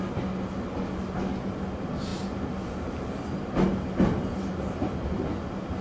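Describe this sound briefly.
E231 series electric commuter train running, heard from inside the car: a steady rolling rumble with a low hum.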